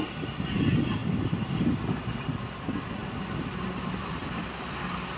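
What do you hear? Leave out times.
Matador Shantui hydraulic excavator working, its diesel engine running under load while the bucket digs into soil.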